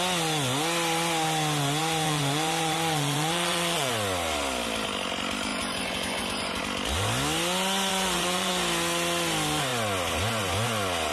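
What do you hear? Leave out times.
Two-stroke chainsaw cutting into a wooden stump, the engine held at high revs through each cut and dropping back toward idle between cuts a few times before revving up again.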